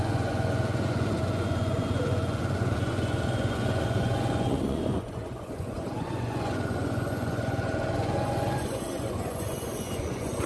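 Motorcycle engine running steadily as the bike rolls slowly along, with a steady low hum and a held whine; the engine eases off briefly about five seconds in, then picks up again.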